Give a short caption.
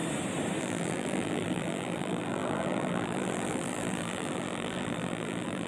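Ocean surf breaking and washing up over sand and rocks, a steady loud rush of waves.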